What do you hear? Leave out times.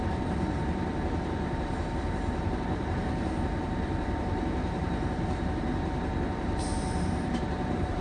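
Hastings diesel-electric multiple unit with its English Electric four-stroke diesel engine running under way, heard from the driving cab: a loud, steady mix of engine, motor and wheel-on-rail noise with a constant hum.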